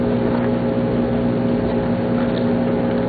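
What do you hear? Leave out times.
Steady low electrical hum over a background hiss, with a few faint clicks.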